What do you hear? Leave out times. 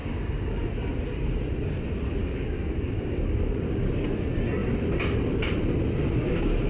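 GCI wooden roller coaster train rolling slowly along the brake run into the station, its wheels rumbling and clattering steadily over the wooden track.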